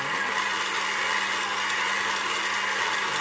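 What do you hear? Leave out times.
Kenwood stand mixer running steadily, its motor humming evenly as it kneads brown bread dough in the stainless steel bowl.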